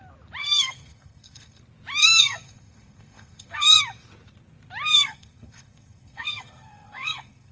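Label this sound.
kitten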